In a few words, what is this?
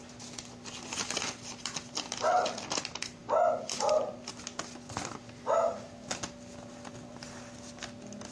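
cassette case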